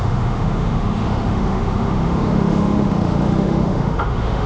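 Yamaha XSR 900's three-cylinder engine running steadily while riding, heard from the rider's own microphone along with rushing wind and road noise.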